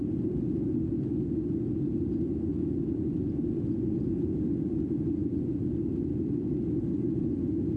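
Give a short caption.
Steady low rumble of a jet airliner taxiing, heard inside the cabin: engines at taxi power and the airframe rolling along the taxiway, with no change in level.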